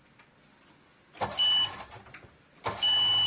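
New Tohatsu 20 hp outboard being started for the first time with the electric starter. It cranks twice, each time with a short high beep; on the second try it catches and runs.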